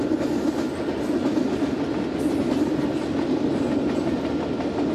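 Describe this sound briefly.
Canadian Pacific manifest freight train's tank cars and covered hoppers rolling past close by: a steady, loud rumble of steel wheels on rail with clickety-clack over the joints.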